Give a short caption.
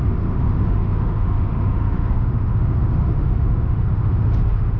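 Interior sound of a 1980 Pontiac Trans Am Turbo's turbocharged 4.9-litre V8 driving at a steady pace: an even low drone of engine and road noise, with a few faint clicks.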